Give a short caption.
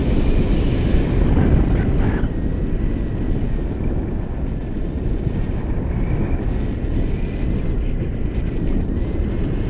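Steady rush of airflow on the microphone of a pole-mounted camera during a tandem paragliding flight, strongest in the low end and rising and falling slightly.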